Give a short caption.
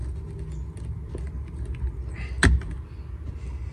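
Stanley-type utility knife cutting and scraping through carpet-covered plastic trim: irregular small clicks and ticks.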